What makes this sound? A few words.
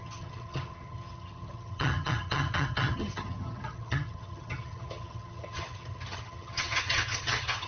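kitchen utensils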